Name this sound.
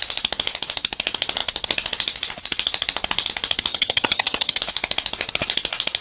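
hand clapping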